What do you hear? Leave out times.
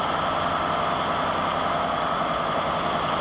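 DB class 218 diesel-hydraulic locomotive working hard as it hauls a heavy car-transport train on its own.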